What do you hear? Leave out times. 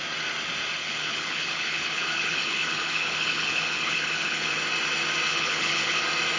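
Kubota DC-35 combine harvester's diesel engine and machinery running steadily. The sound grows steadily louder as the machine drives closer.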